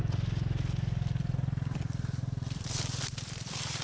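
Stihl MS170 two-stroke chainsaw running at low, steady revs, an even pulsing engine note, easing slightly about three seconds in. A brushing rustle of leaves and branches comes near the end.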